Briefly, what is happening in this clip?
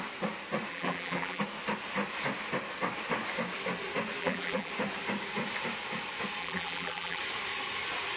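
Steam locomotive working hard.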